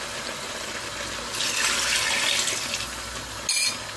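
Water pouring into an aluminium pressure-cooker pot of mutton in its spice masala, adding the cooking water. A short sharp knock comes near the end.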